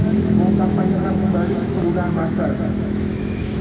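A person speaking in short phrases over a steady low rumble of road traffic.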